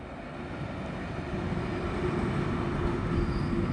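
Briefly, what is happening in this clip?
WAP-4 electric locomotive running light, its wheels rumbling on the rails and growing louder as it approaches.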